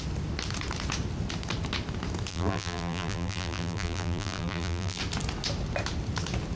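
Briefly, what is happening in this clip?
Large bonfire of stacked wooden planks burning, crackling with frequent sharp pops over a steady low rumble.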